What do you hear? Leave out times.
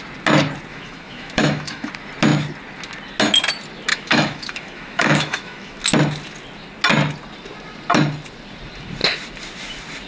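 A long steel bar striking the cement seal of a concrete tomb niche to break it open.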